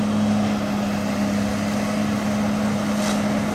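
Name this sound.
jet ski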